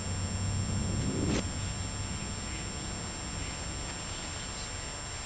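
Steady low hum under an even hiss, with one short click about one and a half seconds in.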